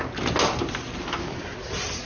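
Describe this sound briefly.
Screen door being opened and let close: latch and handle clicks.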